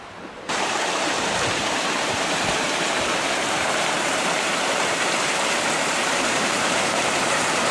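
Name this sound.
waterfall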